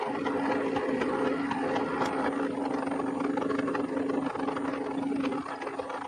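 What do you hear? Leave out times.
Metal lathe running with its chuck spinning, with a steady gear noise from the headstock's repaired bull gear.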